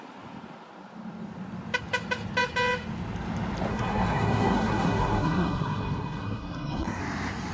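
A Hino truck gives a quick run of about five short horn toots. Its diesel engine and tyres then pass close by, loudest about four and a half seconds in, and the noise of another passing truck follows near the end.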